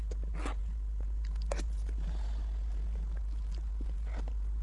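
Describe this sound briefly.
Eating a soft cream cake with a spoon: scattered wet mouth clicks, chewing and spoon scrapes, over a constant low hum.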